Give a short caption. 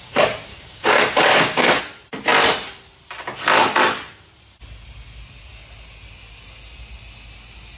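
Cordless power tool run in short, repeated bursts, driving fasteners on a car's front strut tower.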